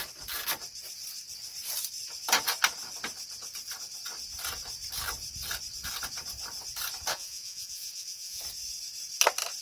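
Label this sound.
hand tools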